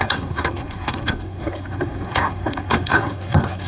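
Scattered light clicks and taps of wires and plastic parts being handled as the wiring is pressed into a plastic clip, with a few sharper clicks past the middle.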